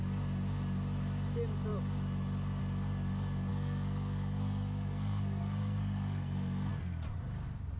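Motor vehicle engine running loud and steady, then changing about six and a half seconds in to a rougher, pulsing lower sound as the revs fall.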